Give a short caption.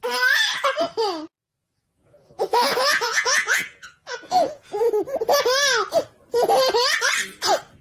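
A baby laughing in four bouts of high laughter that rises and falls in pitch, with short pauses between.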